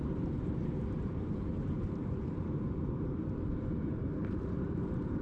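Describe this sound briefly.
Wind buffeting the microphone.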